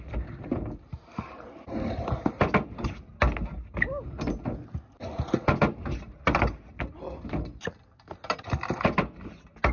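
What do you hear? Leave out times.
Skateboard rolling on a concrete driveway, with repeated sharp knocks and thuds as the board hits the ground and a plywood quarter-pipe ramp.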